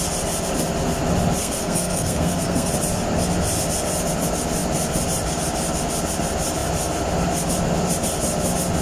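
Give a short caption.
Body filler on a car's fender and door being wet-sanded by hand: sandpaper rubbing back and forth over the panel in quick strokes.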